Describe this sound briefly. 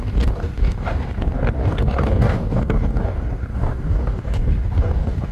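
Wind buffeting the microphone, heard as a low rumble that rises and falls, under a man's voice talking in short stretches.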